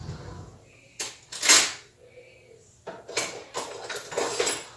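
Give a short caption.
Kitchen clatter: scattered knocks and clinks of dishes and utensils being handled.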